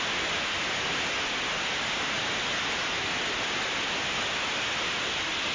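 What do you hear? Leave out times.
BPM5 liquid-fuel rocket engine firing at about 5 kN thrust.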